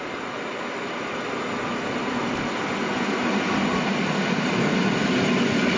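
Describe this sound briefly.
A train passing on the line.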